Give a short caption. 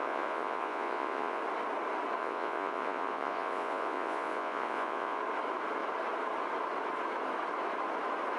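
Prague Metro M1 subway train running at speed between stations, heard from inside the car: a steady rolling rumble of wheels on rail with a faint constant hum.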